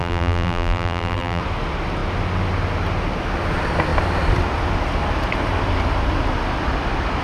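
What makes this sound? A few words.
wind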